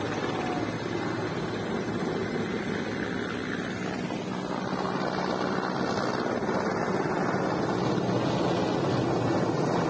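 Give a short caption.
Military transport helicopter flying low overhead, its rotor and engines making a steady, dense noise, with wind buffeting the microphone.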